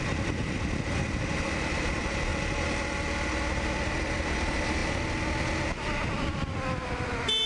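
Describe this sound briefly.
Honda CRF250L single-cylinder four-stroke engine running steadily with wind noise.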